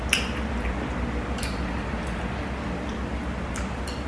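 Wooden chopsticks clicking against a bowl of udon noodle soup several times while eating, with the sharpest click right at the start. A steady low hum runs underneath.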